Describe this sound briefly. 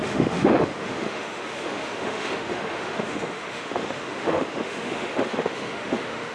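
Freight cars of a passing train rolling by at close range: steel wheels clacking over rail joints over a steady rumble, with scattered sharp knocks.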